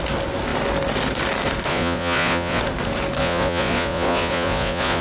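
Serrated bread knife sawing through the crisp, golden crust of a baked sesame bread roll: a run of crackling crunches, densest about one to two seconds in, with a few sharper cracks near the end.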